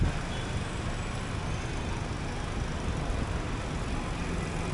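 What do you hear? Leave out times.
Street traffic noise: a steady rumble of passing road vehicles.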